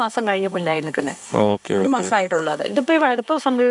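A woman talking continuously in Malayalam.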